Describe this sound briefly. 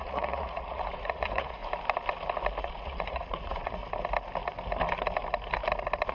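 Mountain bike riding fast down a loose gravel and rock trail: steady crunching of tyres on gravel with dense irregular rattling and clicking as the bike runs over stones.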